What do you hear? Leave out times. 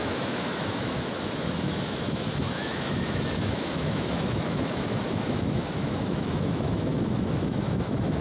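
Sea surf breaking over rocks and washing up a sandy beach: a continuous rush of water that swells and eases as the waves come in.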